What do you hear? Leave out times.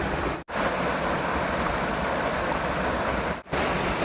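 Steady rush of a small waterfall and its stream pouring over rocks into a shallow pool.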